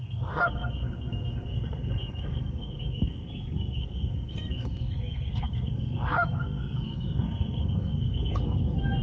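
Canada geese honking: two single honks, about six seconds apart, over a steady high-pitched chirring and a low rumble.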